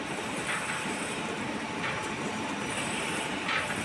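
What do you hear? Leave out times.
Hydraulic wheel press running steadily while a railway wheel is pressed onto its axle.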